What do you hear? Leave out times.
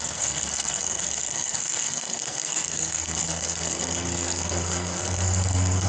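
Stick-welding arc from an E6013 3/32-inch rod running at 45 amps DC electrode positive on 1/16-inch mild steel tubing, cracking and popping in a steady crackling hiss. First a few sharp clicks.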